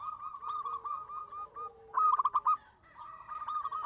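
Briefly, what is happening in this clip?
Zebra dove (perkutut) cooing.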